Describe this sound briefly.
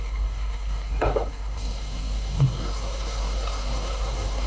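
Diced chicken thigh sizzling as it fries in hot oil in a pot.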